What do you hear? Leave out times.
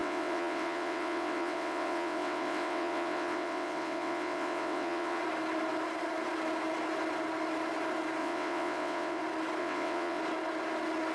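Steady, loud droning hum of a Salish-class ferry's machinery running at idle, one strong held tone with its overtones, unchanging throughout.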